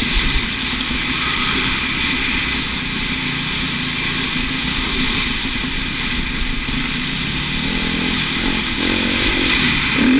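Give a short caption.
Dirt bike engine running under load through the corners of a motocross track, heard from a helmet-mounted camera.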